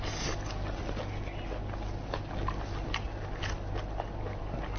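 Close-up mouth sounds of chewing a mouthful of grilled sausage: wet, scattered clicks and smacks over a steady low hum.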